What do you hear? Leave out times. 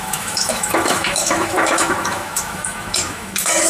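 Whole cumin seeds crackling in hot mustard oil in a kadai with dried red chillies and bay leaves, while a metal spatula stirs and scrapes the pan with irregular clicks and taps.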